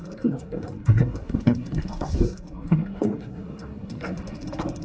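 Spinning fishing reel being wound in, its gears giving a fast fine ticking, with a few dull knocks in the first couple of seconds.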